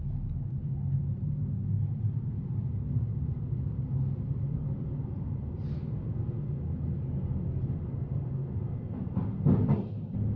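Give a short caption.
Berlin S-Bahn class 485 electric multiple unit running, heard inside the passenger car: a steady low rumble.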